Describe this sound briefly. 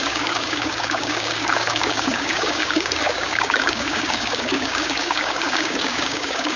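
Shallow stream running over and around rocks: a steady, splashing rush of water with little deep rumble.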